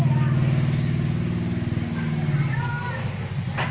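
A small engine running steadily, a low hum that eases off slightly about three seconds in, with faint high chirps above it.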